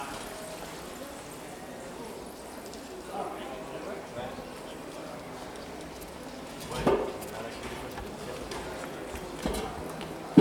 Rue Gabriel Péri, Saint-Denis, France - Outside Opticians, R. Gabriel Péri
This recording is one of a series of recording mapping the changing soundscape of Saint-Denis (Recorded with the internal microphones of a Tascam DR-40).